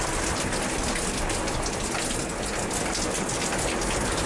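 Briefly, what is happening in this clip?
Steady rain falling: a dense, even hiss of many small drop ticks.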